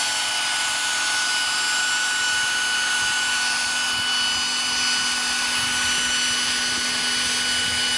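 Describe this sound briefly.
Radio-controlled scale MD900 helicopter's drive and rotors running with a steady whine.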